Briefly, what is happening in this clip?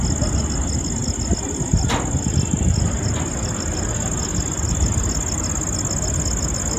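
Crickets chirping at night.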